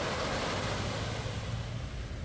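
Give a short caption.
Small waves breaking and washing up on a sandy beach.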